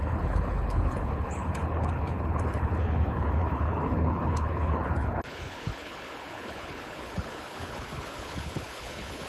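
Wind buffeting the microphone outdoors: a loud, rough low rumble with light crackles, which cuts off abruptly about five and a half seconds in to a quieter, steady rush of air.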